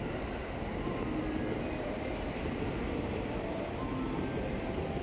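JR West 683 series electric train arriving at a platform, its cars rolling past with a loud, steady running noise of wheels on rail as it slows to stop. A few faint high tones come in near the end.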